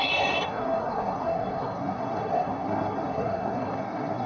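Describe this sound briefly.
Ride noise inside a moving electric auto-rickshaw: a steady din of road and wind noise.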